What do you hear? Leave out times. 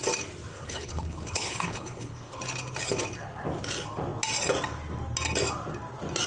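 Rice being stirred and scraped in a cooking pan with a spoon.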